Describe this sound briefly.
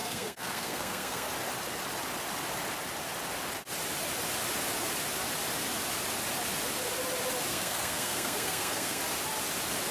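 Steady rush of a waterfall cascading close by, a loud even wash of water noise.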